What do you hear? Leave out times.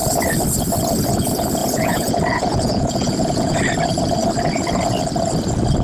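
Small portable air compressor running steadily, with the hiss of air from a paint spray gun.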